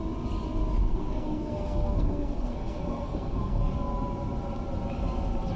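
Inside a Waratah A set electric train slowing into a station: a steady rumble of wheels on rail, with the traction motors' whine gliding slowly down in pitch.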